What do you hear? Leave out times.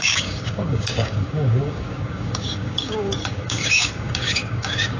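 Metal spoon clinking and scraping against a ceramic bowl and mugs, with many sharp taps and clinks, as thick whipped coffee is scooped out and dropped onto hot milk.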